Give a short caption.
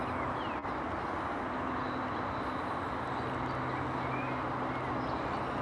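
Steady low mechanical rumble with a low hum that shifts in pitch now and then, and faint, short, high chirps scattered throughout.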